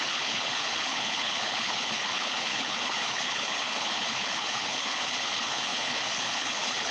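Small creek running over rocks, a steady rush of water.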